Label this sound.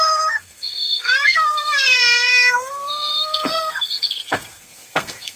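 cry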